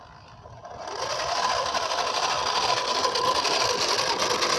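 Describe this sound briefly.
Small electric gear motor of a homemade 1/10-scale RC dump truck running with a steady whine.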